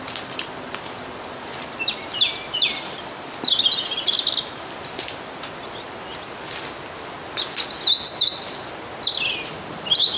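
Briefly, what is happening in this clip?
Small songbirds chirping in short, sharp calls and trills, with scattered dry clicks, over faint outdoor background noise.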